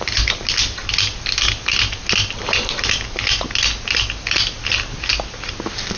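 A run of faint, irregular clicks from a small screwdriver turning out screws in a Civivi Governor folding knife's handle during disassembly.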